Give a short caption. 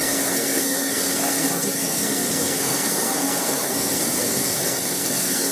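Voices talking over the steady hum and hiss of a machine milking unit running on a cow.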